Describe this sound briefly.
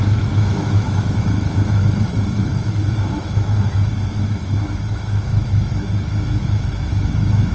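AgustaWestland AW139 twin-turbine helicopter hovering low and lifting off: a steady, loud low rotor beat under a constant high turbine whine.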